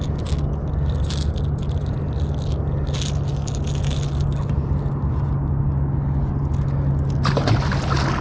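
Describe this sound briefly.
Clicks, rattles and scrapes of a topwater lure's treble hooks and gloved hands as a striped bass is unhooked, over a steady low hum.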